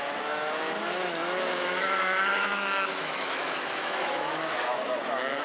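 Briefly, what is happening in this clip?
Folkrace cars racing on a loose gravel track, their engines revving hard and the engine note rising and falling as they accelerate and lift through the corners.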